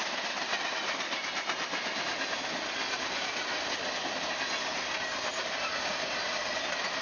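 Freight cars of a BNSF manifest train rolling past at speed: a steady rush of steel wheels on rail, with repeated clicks as the wheels pass over the track.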